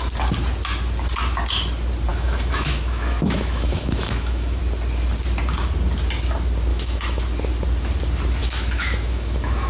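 Metal dog tags on a young German Shepherd's collar, clicking and clinking in irregular light taps as the dog moves about, with a louder knock about three and a half seconds in.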